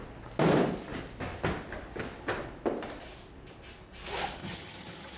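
Cardboard boxes being handled and set down on the stage floor: a loud thump about half a second in, a few lighter knocks, a brief rustle midway, and another thump near the end.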